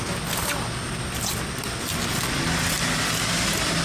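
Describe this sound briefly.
Steady low rumble of road traffic.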